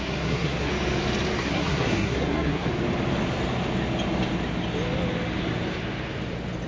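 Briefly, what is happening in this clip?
Diesel bus engine running with road noise, heard from inside the cabin of the moving bus. The engine note steps up and down now and then.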